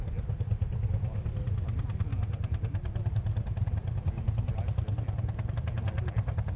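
Several Lanz Bulldog single-cylinder hot-bulb tractor engines running together, a loud, steady chugging. A fast, even knocking stands out from about one and a half seconds in.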